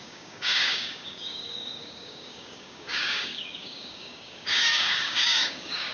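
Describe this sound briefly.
Eurasian jay giving harsh, rasping screeches in bouts.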